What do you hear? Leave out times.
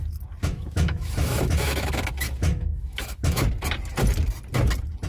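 Irregular clicks, knocks and rubbing: handling noise as things inside a car cabin are touched and moved.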